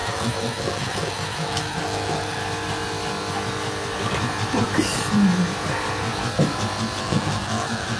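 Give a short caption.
Steady buzzing hum of a small electric motor, with a few faint scratches of a brush through a dog's coat.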